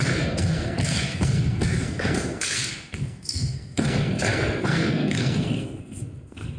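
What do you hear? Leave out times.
A drill team's percussive exhibition drill.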